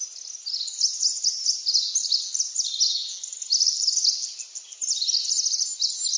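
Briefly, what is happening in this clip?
Songbirds singing: dense, rapid, high-pitched chirping and twittering in two long bouts, with quieter gaps between them.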